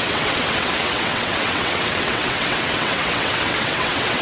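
Compressed-air blow gun giving a loud, steady hiss that starts suddenly, blasting air into the bore of a Hyundai hydraulic clutch slave cylinder to blow out remaining dust and dirt after cleaning.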